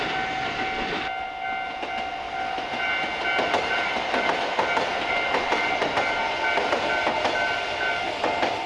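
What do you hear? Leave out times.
Japanese level-crossing warning bell ringing steadily while trains pass over the crossing, with wheels clattering on the rails.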